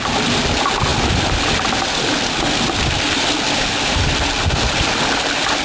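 Water from a rock sculpture fountain falling over the stones and pouring from a statue's pot into the basin: a steady splashing hiss.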